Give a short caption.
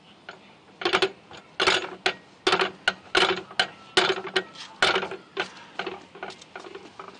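Playground pirate ship's steering wheel clacking as a toddler turns it.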